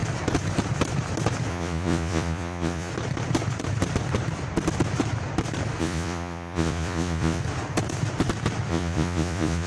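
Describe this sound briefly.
Fireworks finale barrage: a dense, continuous run of rapid shell bursts and crackling, loud throughout.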